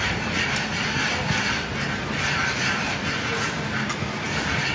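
Wire whisk beating milk in a metal saucepan, a steady scraping and swishing as cornflour is whisked in to thicken it.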